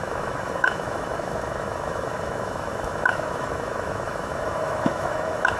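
Adult mangrove whipray making three short, sharp clicks about two and a half seconds apart, over a steady underwater hiss. The clicks are apparently made by a rapid movement of the jaw or head and the spiracles, and likely serve as a warning or defence signal.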